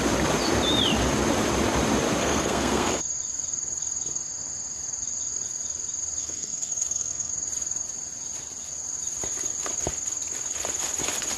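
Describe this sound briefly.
Insects trilling steadily at a high pitch.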